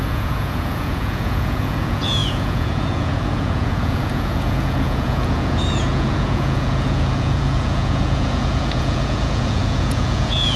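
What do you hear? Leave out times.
Low rumble of the approaching train's diesel locomotives, still out of sight, growing slowly louder.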